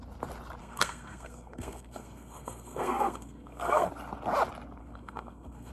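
Zipper on a fabric pencil case being pulled open in three short rasping strokes, after a single sharp click about half a second in.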